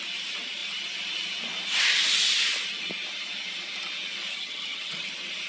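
Compressed air hissing steadily from a hand-held metal pipe with a ball valve held to a port on a screw air compressor's cabinet, with a louder blast of hiss lasting about a second, about one and a half seconds in.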